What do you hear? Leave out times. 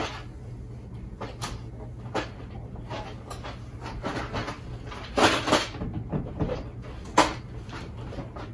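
Metal TV wall-mount brackets knocking, scraping and clicking against the wall plate as a flat-screen TV is hooked on and shifted into place, with a handful of sharp knocks.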